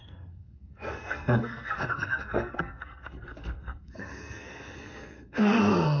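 A young child laughing hysterically in choppy bursts, then drawing a long wheezing, gasping breath, and breaking into a loud burst of laughter near the end.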